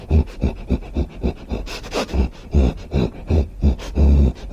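A person imitating a bear sniffing and panting: faint, quick, breathy sniffs about four or five a second, with a longer, stronger breath about four seconds in.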